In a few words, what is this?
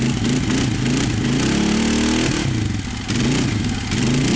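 ATV engine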